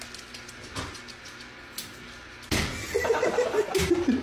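A few faint clicks, then about two and a half seconds in a sudden loud clatter, followed by a person laughing.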